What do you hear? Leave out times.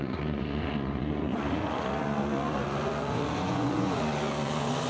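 Drag car making a full-throttle launch and pass: after a low rumble.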